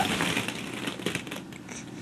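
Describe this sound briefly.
Hollow plastic ball-pit balls rustling and clacking against one another as a toddler shifts around in them.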